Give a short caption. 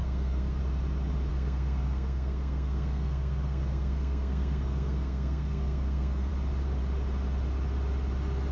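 1987 Toyota Land Cruiser BJ73's 13B-T four-cylinder turbo-diesel running under way.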